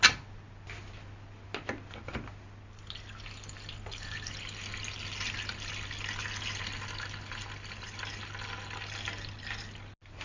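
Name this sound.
pouring liquid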